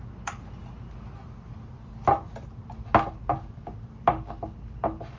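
White PVC hydroponic grow tubes and their plastic connector fittings clacking and knocking as they are pushed together by hand. There are about six sharp, irregular knocks.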